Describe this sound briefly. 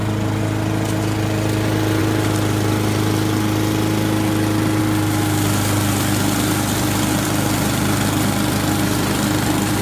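Honda walk-behind lawn mower's four-stroke engine running steadily as it cuts through fallen leaves on a lawn.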